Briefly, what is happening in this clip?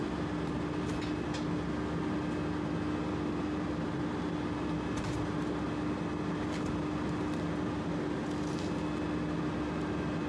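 Rear-loader garbage truck running with a steady mechanical hum.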